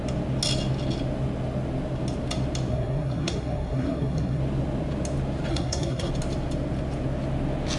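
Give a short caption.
Small M2.5 screws and brass standoffs clicking and clinking now and then as they are picked from a plastic bowl and fitted into a base plate, over a steady low hum.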